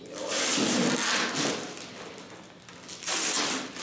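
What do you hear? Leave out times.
Hands working a plastic paper towel dispenser and its key: scattered clicks and knocks on the plastic housing.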